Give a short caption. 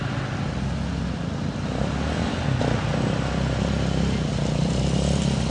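Dirt bike engine running as the bike approaches along the track, growing gradually louder.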